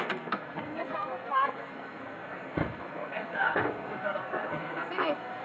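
A heavy metal market-stall panel being hauled and set down on wet, flooded pavement, giving several sharp knocks, the two loudest in the middle, over voices talking in the background.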